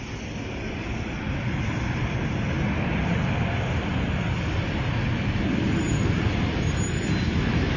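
Steady engine noise with a low rumble, growing louder.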